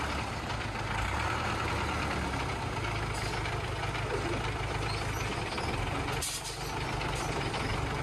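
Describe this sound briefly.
Diesel engine of a homemade three-wheeled công nông dump truck running steadily while the tipper bed is raised on its hydraulic rams.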